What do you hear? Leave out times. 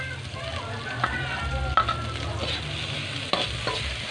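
Metal spatula scraping and tapping against an aluminium wok while garlic, onion and ginger sauté in hot oil, with many sharp clicks of the stirring.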